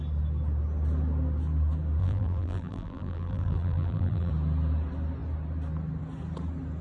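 A low, steady engine-like hum that swells and eases, with a few sharp knocks of a tennis ball struck by a racket, the clearest about six seconds in.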